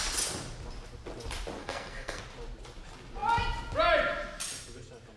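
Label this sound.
sword clash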